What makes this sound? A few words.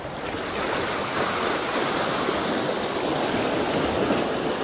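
ocean waves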